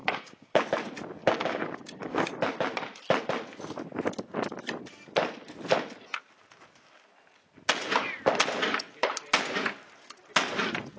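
Shotgun fired repeatedly in quick, irregular shots that echo off the range. The firing breaks off for about a second and a half past the middle, then resumes rapidly.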